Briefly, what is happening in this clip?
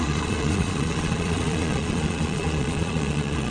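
Small petrol engine of a 7¼-inch gauge 0-6-0 petrol locomotive running steadily as the loco moves along the track.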